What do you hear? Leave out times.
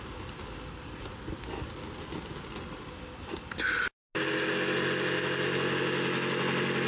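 A knife heated in a fire slicing slowly through foil-faced rigid foam insulation board, quiet and even.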